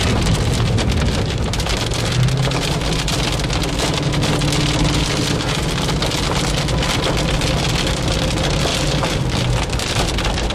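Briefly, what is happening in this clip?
Heavy rain pelting a moving car's windshield and body, heard from inside the cabin as a loud, steady rush.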